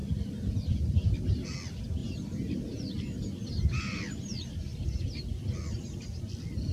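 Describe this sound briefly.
Wild birds chirping and singing: many short high chirps and quick falling notes scattered throughout, over a low, uneven rumble.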